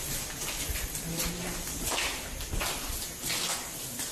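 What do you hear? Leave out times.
Irregular footsteps and scuffs on a gritty, debris-strewn concrete floor: a string of short crunches and clicks at uneven intervals.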